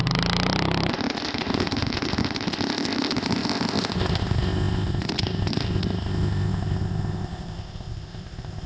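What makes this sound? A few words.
ATV engine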